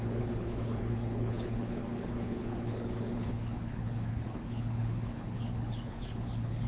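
A steady low hum, with several short high bird chirps in the second half.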